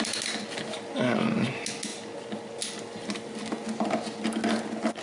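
Hand screwdriver with a socket bit undoing the small bolts of an EGR valve's plastic actuator cover: scattered, irregular clicks and ticks of the tool working on the bolts.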